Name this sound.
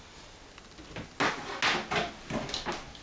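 cable plugs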